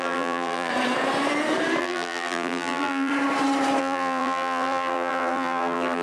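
Turbocharged V8 engines of CART Indy cars running, several at once. Their pitch falls and rises, and from about halfway in one engine holds a steady note.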